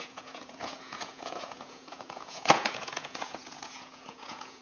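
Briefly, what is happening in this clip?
Paperboard toy boxes handled and opened by hand: scraping, rustling and light taps of cardboard as a box is slid open and its plastic wand pieces pulled out. The sounds come in bursts.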